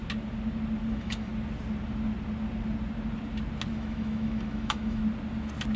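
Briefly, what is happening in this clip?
Small clicks and taps of wire connectors and terminals being fitted onto the back of a metal instrument cluster, a dozen or so at irregular intervals, over a steady low hum.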